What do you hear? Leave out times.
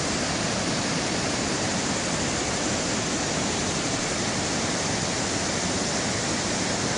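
Water tumbling over rocks in a small mountain cascade, a steady, loud rush that does not change.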